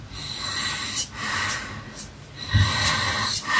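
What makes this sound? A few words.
razor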